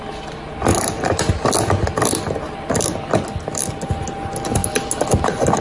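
Hand-held Torx driver with a T30 bit turning a screw in a car door armrest, giving a run of irregular sharp clicks from about half a second in.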